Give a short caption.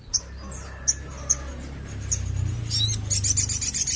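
Olive-backed sunbird (sogon) singing: runs of high, fast twittering trills and sharp chirps.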